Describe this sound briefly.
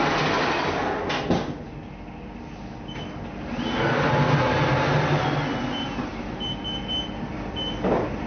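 Deck-oven loader being run into the oven and drawn back out along its metal rails: rumbling and sliding in two long swells, with a few sharp metal knocks and some faint short high tones.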